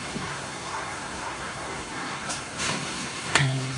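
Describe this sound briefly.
Film shrink-wrap packaging machinery running.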